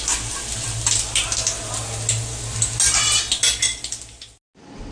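Hot oil sizzling in a steel kadai as fried chicken cutlets are lifted out with a metal slotted spatula, the spatula scraping and clinking against the pan, with one sharp clink about three seconds in. The sound drops out briefly near the end.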